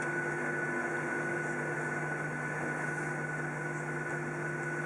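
Boeing 737's turbofan engines running at taxi power, heard inside the passenger cabin as a steady hum with a few held tones.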